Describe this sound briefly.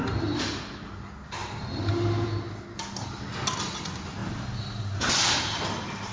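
Thin polystyrene cups and plastic film rustling and crackling as a stack of disposable clear cups is handled and packed by hand.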